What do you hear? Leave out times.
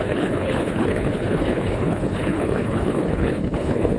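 Strong storm wind gusting across the microphone: loud, steady wind noise with a heavy low rumble and no break.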